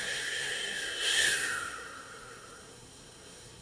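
A person's long, slow audible exhale, a breathy hiss that swells about a second in and fades away over roughly three seconds: the release of a held breath in a breathing exercise.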